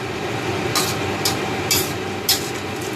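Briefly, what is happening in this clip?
Metal spatula stirring and scraping in a steel wok of cream sauce with prawns and squid.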